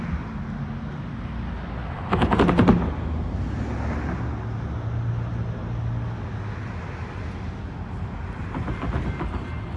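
Distant approaching Norfolk Southern GE AC44C6M diesel locomotive: a low, steady engine hum over a faint rumble, growing a little stronger partway through. About two seconds in comes a short, loud burst of rapid clicking.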